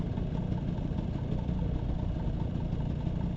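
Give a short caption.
Vespa P150S scooter's single-cylinder two-stroke engine idling steadily.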